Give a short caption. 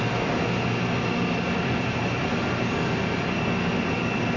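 Steady factory machinery noise: a continuous low hum with a faint high whine, unchanging throughout.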